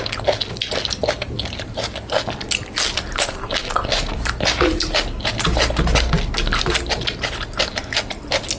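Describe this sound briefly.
Close eating sounds of a person eating fish curry and rice by hand.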